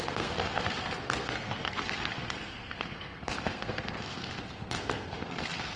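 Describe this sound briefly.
Many fireworks and firecrackers going off across a city.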